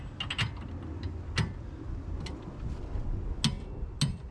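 Torque wrench with a 15/16 deep-well socket ratcheting in a few scattered sharp clicks while tightening a hitch jam nut to 120 foot-pounds. The two sharpest clicks come near the end.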